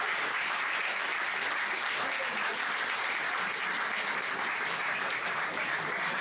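Steady applause from a roomful of people clapping.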